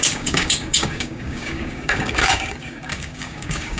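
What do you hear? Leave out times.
Beagles' claws clicking and tapping rapidly on a hard floor as several dogs walk and shuffle about, with a few louder knocks among the clicks.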